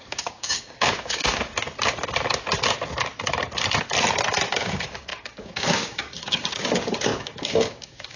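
Rapid, irregular crinkling and clicking of a plastic bag of chia seeds being handled as the seeds are spooned out.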